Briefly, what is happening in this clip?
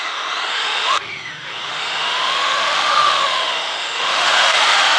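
Electric drill boring into the metal axle nut at the centre of a car's rear drum-brake hub. It runs in several long spells with short stops, and the motor whine rises and falls as the bit loads up and frees.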